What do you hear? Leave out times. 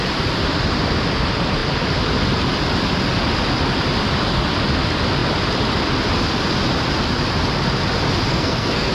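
Steady, loud rush of fast-flowing floodwater in a storm-swollen river at a cave, unbroken throughout.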